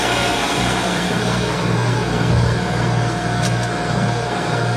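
Waste-oil centrifuge running at speed while it cleans used motor oil: its electric motor gives a steady low hum that swells and fades in a regular throb about three times every two seconds, over a faint steady higher whine.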